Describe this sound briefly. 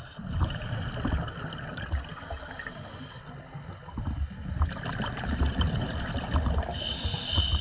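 Scuba breathing heard underwater.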